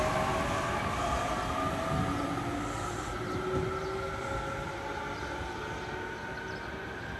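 JR Kyushu Series 815 electric train running on the rails, with a rumble of wheels on track and a motor whine that slowly rises in pitch as it gathers speed. The sound grows gradually fainter as the train moves away.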